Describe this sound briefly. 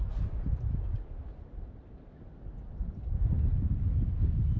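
Gusty wind buffeting the microphone.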